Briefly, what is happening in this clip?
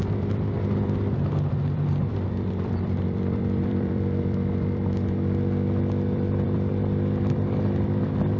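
Yamaha Virago XV535's 535cc V-twin, with a debaffled exhaust, running under load as the bike accelerates.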